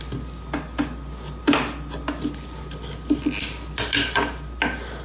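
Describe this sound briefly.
Old wood veneer being pried up and broken off a sewing-machine cabinet top with a small blade and fingers.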